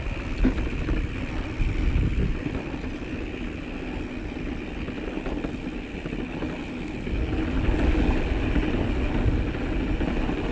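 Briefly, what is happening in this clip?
Mountain bike riding over a dirt and rocky trail: a steady rolling rumble and rattle from the tyres and bike on the ground with a constant hum.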